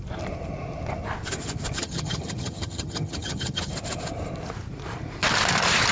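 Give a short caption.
Fire crackling quietly.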